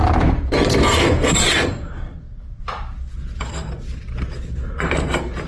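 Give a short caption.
Metal garage door hardware being handled.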